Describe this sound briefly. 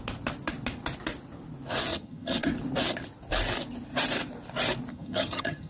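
Kitchen knife chopping and shaving slices of banana into a mortar.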